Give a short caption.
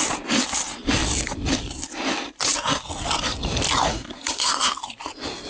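Freezer frost being chewed: loud, close crunching in mouthful after mouthful, with short pauses between bites.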